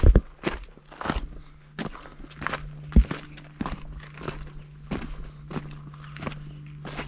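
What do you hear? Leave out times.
Footsteps on a loose rocky dirt trail.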